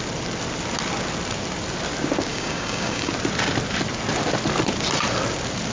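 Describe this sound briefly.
Steady light hiss of snow coming down outdoors.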